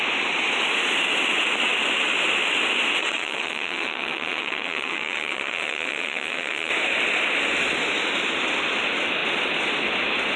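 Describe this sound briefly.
Water pouring over a low-head river dam's spillway and churning below it: a loud, steady rush of falling water.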